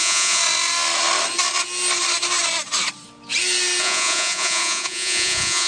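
Corded handheld rotary tool grinding at a bolt hole in the car's steel body, enlarging it: a steady high-pitched whine with a harsh grinding hiss. The tool winds down a little after two and a half seconds in and starts up again about half a second later.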